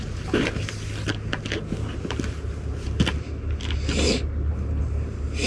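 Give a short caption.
Magnet-fishing rope being hauled in hand over hand, with rustling and scraping of the rope and a canvas work jacket in short bursts.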